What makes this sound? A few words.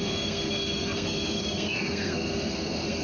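CNC router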